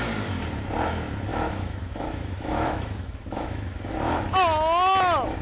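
Supermoto motorcycle engine running with a steady low rumble. A person's voice comes in with a wavering pitch near the end.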